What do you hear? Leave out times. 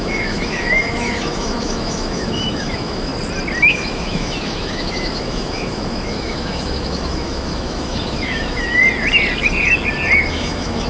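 A steady high-pitched insect trill with many short bird chirps and calls over it.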